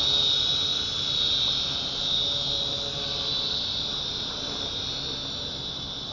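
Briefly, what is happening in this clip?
Fineco FX-6C toy quadcopter's motors and propellers whining in flight.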